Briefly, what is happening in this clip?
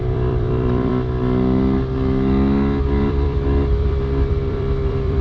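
Honda Grom's 125 cc single-cylinder four-stroke engine running at a steady cruising speed, heard from on the bike with wind rush on the microphone.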